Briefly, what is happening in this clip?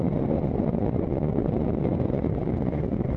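Steady rumble of wind on the microphone and tyres rolling on tarmac as a handcycle rides along a main road.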